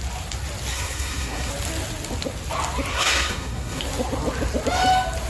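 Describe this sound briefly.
Chickens clucking.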